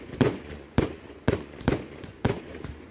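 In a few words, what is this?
fireworks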